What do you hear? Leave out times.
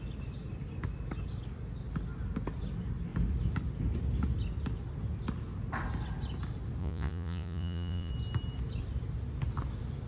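Irregular knocks and thumps over a steady low rumble.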